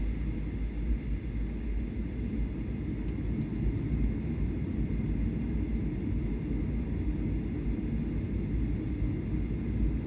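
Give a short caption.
Cabin noise inside a Boeing 737-800 while it taxis: the CFM56 engines at low power and the rolling gear make a steady low rumble.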